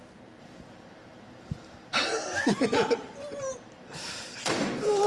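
A hand slamming down flat on a brown paper bag on a table, one sharp smack near the end that crushes the bag. It comes between voices exclaiming and is followed by a long falling voiced 'ooh'.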